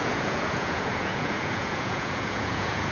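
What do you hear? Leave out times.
Road traffic on a wet street: cars and pickups passing, their tyre and engine noise swelling and fading as each goes by.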